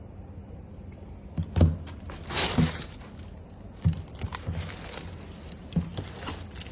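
Packaging being handled: a clear plastic bag and tissue paper crinkling in bursts, with a few soft knocks as things are lifted and set down, the strongest about one and a half and two and a half seconds in.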